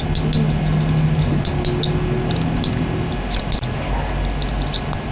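About a dozen faint, light clicks at irregular times from a small tool and a circuit board being handled, over a low steady hum.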